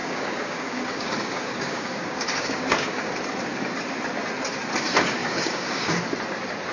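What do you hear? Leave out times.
Belt and roller conveyor line running steadily as it carries cartons, with a few sharp clacks now and then.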